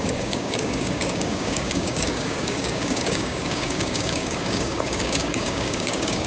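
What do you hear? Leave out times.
G-scale model freight train running on its track: a steady rolling rumble of wheels.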